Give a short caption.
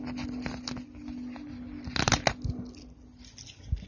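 Packaging of a camp soap sheets pack being torn open by hand: irregular crinkling and crackling.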